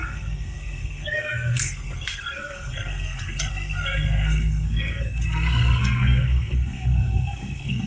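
Low rumble of a car's engine and tyres heard from inside the cabin while driving slowly, with faint, indistinct voices and a few sharp clicks about one and a half and three and a half seconds in.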